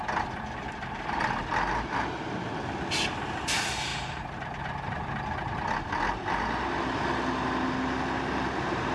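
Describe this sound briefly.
1973 Mack RL600L dump truck's diesel engine running while the dump bed is raised on its hydraulic hoist.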